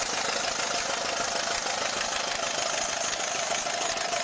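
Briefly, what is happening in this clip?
Miniature model traction engine running steadily, its engine knocking at a fast, even beat.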